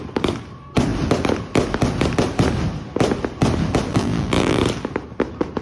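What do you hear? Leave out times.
A 500-gram 200-shot firework cake, Samurai Shodown, firing shot after shot.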